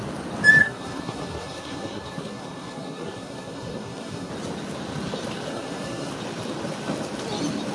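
Steady outdoor background noise during a walk with a pram, broken about half a second in by one short, high-pitched squeal.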